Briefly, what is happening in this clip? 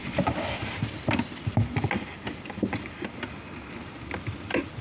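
Scattered light clicks, taps and rustles of hands handling plastic tubing, cables and plastic containers behind a toy washing machine.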